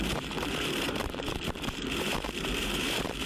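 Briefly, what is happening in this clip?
Loud, steady wind noise on a bike-mounted camera's microphone, mixed with tyre hiss on a wet road, from a road bike riding at about 40 km/h in the rain.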